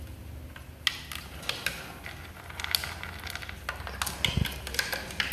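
Scattered light clicks and taps as a black-capped lory pecks through pellets in a plastic tray and handles a clear plastic foraging tumbler, with a dull knock about four seconds in. A steady low hum runs underneath.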